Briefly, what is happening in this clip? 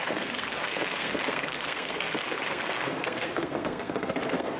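Dense, unbroken barrage of firecrackers and fireworks.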